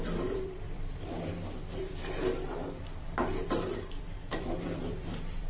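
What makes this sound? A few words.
stirring spatula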